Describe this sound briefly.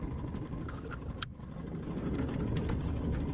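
A 200 hp outboard motor running steadily at low, trolling speed, a low hum under wind and water noise. The sound breaks off abruptly a few times.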